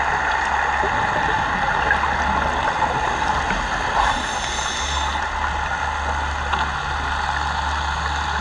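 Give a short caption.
Underwater sound of a scuba diver breathing through a regulator.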